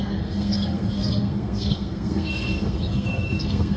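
A small bird chirping repeatedly, short high chirps that each sweep downward, about two a second, over a steady low hum. A thin steady high tone joins about halfway through.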